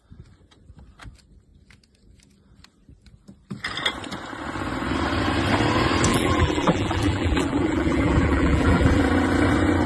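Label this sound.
outboard motor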